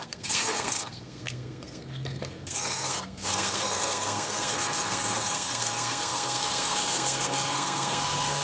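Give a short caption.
A pressure washer runs and sprays water onto plastic washing-machine panels, a steady motor hum under a loud hiss.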